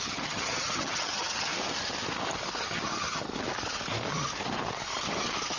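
Footsteps crunching through snow, at an uneven pace, over a steady hiss.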